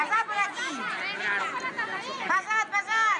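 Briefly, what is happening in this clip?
Children's high voices chattering and calling out over one another.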